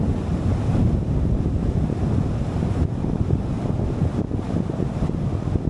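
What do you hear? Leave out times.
Wind rushing over the microphone and the road noise of a car driving at freeway speed, a steady low rush with no let-up.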